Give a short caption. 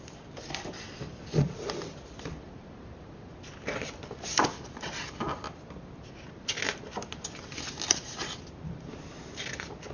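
Stiff paper and card pages of a pop-up picture book being handled and turned.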